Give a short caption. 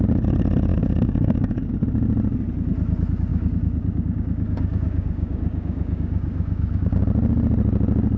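Triumph Scrambler 1200 XC's 1200 cc parallel-twin engine heard from the rider's seat.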